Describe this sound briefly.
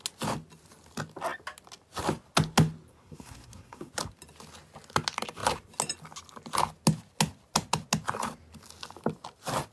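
Hands pressing and kneading thick slime, a quick run of sharp pops and crackles.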